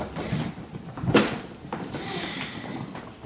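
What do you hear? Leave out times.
Bengal kittens playing on a tiled floor: irregular scampering, scuffling and light knocks.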